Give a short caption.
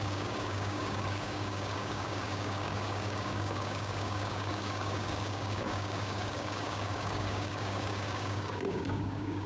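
Chicken adobo in coconut milk simmering in a pot, with a steady sizzling hiss.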